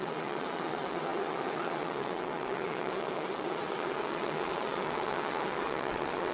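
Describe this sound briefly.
Business jet's turbofan engines running on the runway.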